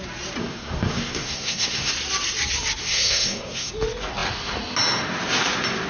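White oak runner sliding back and forth in a bandsaw table's metal miter slot, wood rubbing against metal in several scraping strokes, with a sharp click a little after four and a half seconds in.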